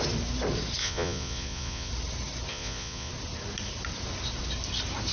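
Steady low hum of room tone with a few faint sharp clicks: one about a second in and two close together near four seconds in.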